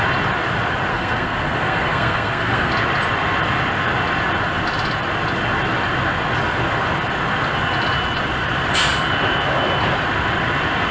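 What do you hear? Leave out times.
ÖBB class 4124 electric multiple unit running along the line, heard from the driver's cab: a steady rolling and running noise.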